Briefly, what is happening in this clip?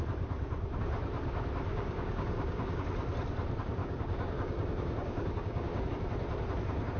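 Motorcycle engine running steadily at road speed, with wind rushing over the microphone.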